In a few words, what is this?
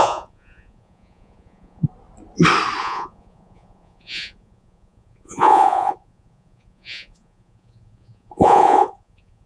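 breathing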